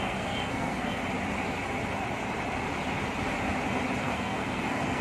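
Heavy diesel engine running steadily at constant speed, with a low hum.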